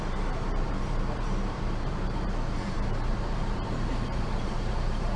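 Coach bus diesel engine idling steadily in neutral, a low even hum heard from inside the driver's cab.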